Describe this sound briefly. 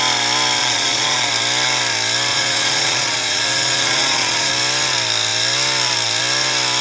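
Chainsaw running at high revs while cutting through a tree trunk, its pitch wavering as the chain bites into the wood.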